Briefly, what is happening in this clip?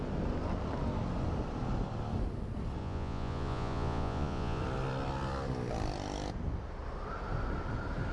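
Motorcycle engine running under way with road and wind noise.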